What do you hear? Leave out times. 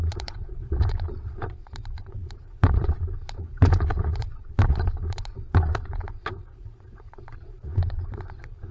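Single outrigger canoe (va'a) being paddled at a steady pace: rhythmic paddle strokes splashing in the water over a constant low rumble of water on the hull.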